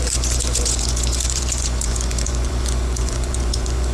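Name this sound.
food wrapper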